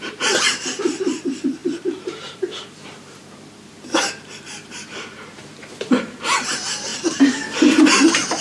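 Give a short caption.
A person laughing breathily.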